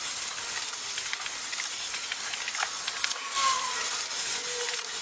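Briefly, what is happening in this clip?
Hand sanding the edge of a mahogany plank with a folded sheet of sandpaper.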